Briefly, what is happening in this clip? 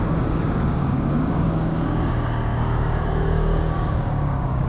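A motorbike engine running while riding, its pitch rising several times as it is revved up.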